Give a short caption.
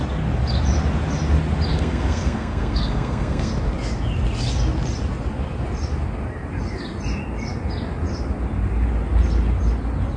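Small birds chirping: many short, high chirps in quick runs, over a low steady outdoor rumble.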